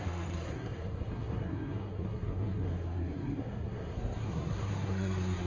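Dirt-track race car engine running, a steady low drone.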